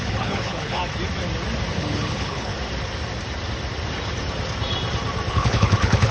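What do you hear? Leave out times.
A motor vehicle engine running with a steady low rumble.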